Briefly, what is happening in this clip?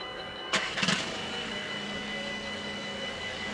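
Level-crossing warning bells ring steadily.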